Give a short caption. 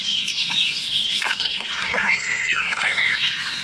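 Several songbirds singing and calling from riverside trees, a dense mix of short chirps and trills.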